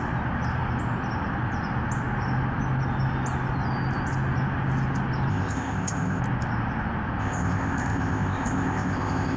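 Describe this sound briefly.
Steady outdoor background from a nest-camera microphone: a continuous hiss with a low hum that shifts in pitch now and then, dotted with many faint, short, high chirps or ticks.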